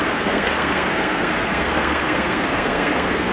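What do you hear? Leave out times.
Steady, even rushing of flowing stream water, with no distinct calls or knocks.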